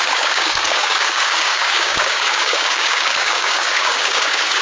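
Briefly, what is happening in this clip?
Steady rush of running water, like a stream, that cuts in and out abruptly.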